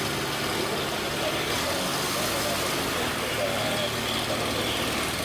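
Light aircraft piston engine running steadily with propeller noise; its pitch shifts slightly about one and a half seconds in.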